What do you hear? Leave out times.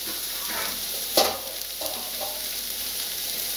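Chopped vegetables sizzling as they are stir-fried in a metal kadai, with a spatula scraping and tapping against the pan.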